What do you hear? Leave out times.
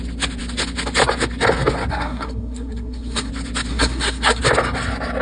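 Chef's knife slicing down through a stack of raw cabbage leaves, perilla leaves and beef on a stainless steel surface, with crisp crunching.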